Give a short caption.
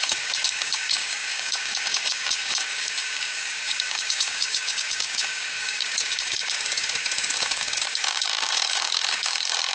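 Chef's knife chopping and mincing garlic on a wooden cutting board.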